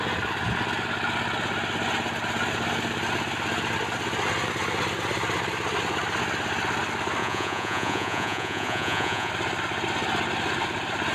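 Portable corn sheller running steadily, driven by a small single-cylinder diesel engine as it threshes kernels off the cobs.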